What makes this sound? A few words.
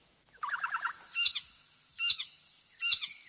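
saddleback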